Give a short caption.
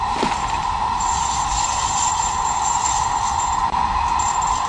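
Steady hissing rush from a portable heater running close by in a closed ice shanty.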